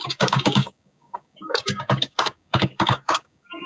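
Typing on a computer keyboard: irregular runs of quick keystrokes with a short pause about a second in.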